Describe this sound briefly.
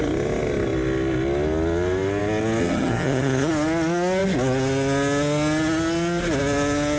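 Modified two-stroke Kawasaki Ninja RR 150 single running at a steady cruise with wind noise.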